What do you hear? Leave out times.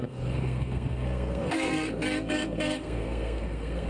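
Semi tractor-trailer passing close by, its diesel engine and tyres running loud.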